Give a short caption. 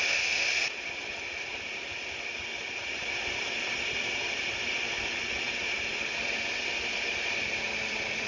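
A few scattered knocks and clatter.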